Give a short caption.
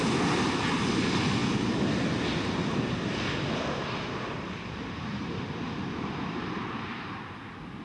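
Boeing 737 turbofan engines as the jet moves past: a steady high whine.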